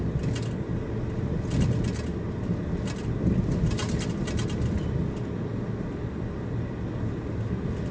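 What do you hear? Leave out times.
Road and engine noise inside a moving car: a steady low rumble.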